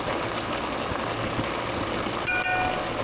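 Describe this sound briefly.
Chicken pieces and spices sizzling quietly in a pot.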